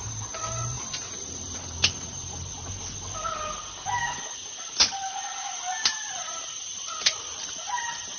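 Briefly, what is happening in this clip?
Steady high insect drone, like crickets, with short bird calls scattered through. About eight sharp clicks or snaps at irregular intervals stand out as the loudest sounds.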